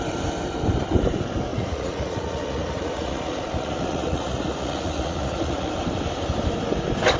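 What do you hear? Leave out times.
Tractor engine running steadily with a trailed bale wrapper working behind it, loading a net-wrapped round bale of grass onto the wrapping table.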